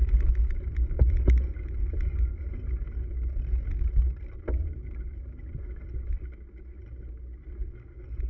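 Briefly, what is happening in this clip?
Cyclo-cross bike ridden fast over grass and dirt, heard through a handlebar-mounted camera: a constant low rumble from the bike and tyres on the rough ground, with scattered knocks and rattles as it jolts over bumps.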